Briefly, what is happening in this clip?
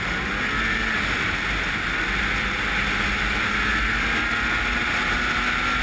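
Ski-Doo MXZ 800 two-stroke snowmobile running at trail speed.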